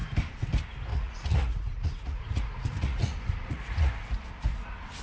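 Honda Civic manual gear shifter being worked through the gears, with a run of irregular clicks and clunks as the lever moves and drops into each gate; the newly fitted shifter moves smoothly.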